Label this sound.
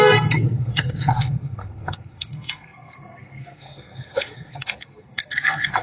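vehicle horn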